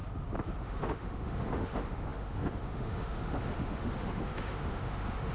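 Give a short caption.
Wind buffeting a helmet-camera microphone on a moving motorcycle, with the engine and road noise underneath.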